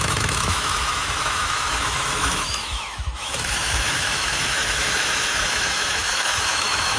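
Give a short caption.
Power saw cutting through a fallen branch in three runs, its motor whining steadily.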